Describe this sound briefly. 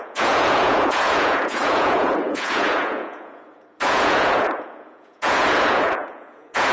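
Semi-automatic pistol fired about a dozen times, echoing down an indoor shooting range.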